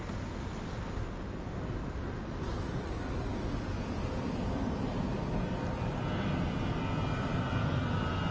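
A distant engine drone growing steadily louder, a whining tone coming in over the last few seconds, over wind buffeting and surf.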